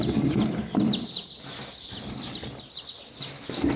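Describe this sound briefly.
A brood of day-old native (nati) chicks peeping constantly, many short high cheeps overlapping without a break. A few soft knocks and rustles come through under the peeping.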